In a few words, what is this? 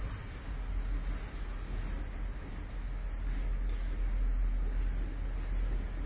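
train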